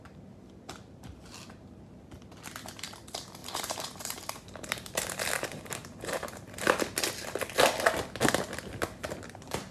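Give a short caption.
Trading-card packs and their cardboard mega box being torn open by hand: irregular crinkling and tearing of wrappers and card stock.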